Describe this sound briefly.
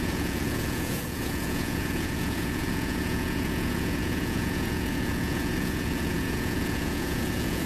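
Pressure washer running steadily while a rotary surface cleaner sprays block paving: a constant drone with a high whine held over it and a hiss of water spray.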